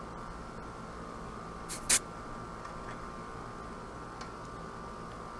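Outdoor R-410A air-conditioner condenser unit running with a steady hum and whine. About one and a half seconds in comes a brief, sharp hiss as a refrigerant gauge hose is released from a service port.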